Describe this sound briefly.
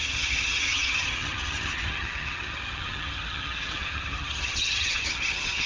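Go-kart heard from onboard while being driven hard: a steady low rumble from the kart and its motor.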